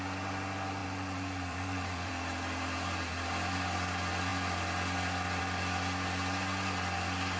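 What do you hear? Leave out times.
Ferrari 360's V8 cold-started: the starter cranks briefly.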